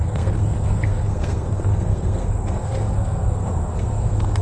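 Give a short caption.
Footsteps through dry leaf litter and sticks on a forest floor, with scattered sharp crunches and snaps, over a steady low rumble on the microphone.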